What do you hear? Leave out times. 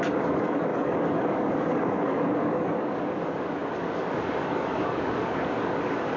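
Steady cabin noise inside an Airbus A319 in flight: an even rush of airflow and engine drone, with a few faint steady hums.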